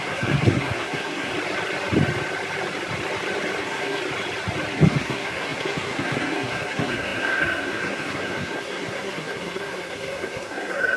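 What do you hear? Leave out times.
Steady background hum, like a fan or distant motor, with a faint high whine.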